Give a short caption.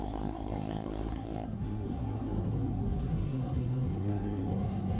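Bored-up 177cc Yamaha Jupiter MX single-cylinder engine running under way, heard from the rider's seat at moderate throttle because the freshly built engine is not yet being pushed.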